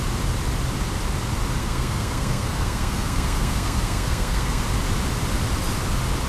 Unnamed Road, Malton, UK - if you go down to the woods ...
If you go down to the woods ... on a BTO one point tawny owl survey ... lavalier mics clipped to sandwich box ... wind through trees ... occasional passing vehicles ... pheasant calls early on ... not much else ...